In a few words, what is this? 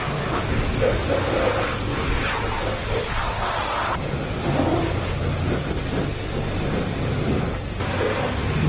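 pressure washer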